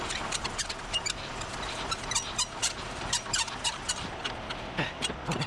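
Semi-trailer landing gear being hand-cranked up, the crank and gearbox giving many short irregular metal clicks over a steady low hum.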